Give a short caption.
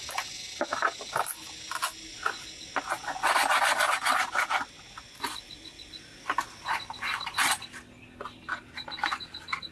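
A knife blade scraping a curled strip of dry bark.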